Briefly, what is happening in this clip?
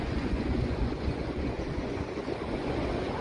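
Wind buffeting the microphone over the steady wash of surf breaking on a sandy beach, with gusty low rumbles.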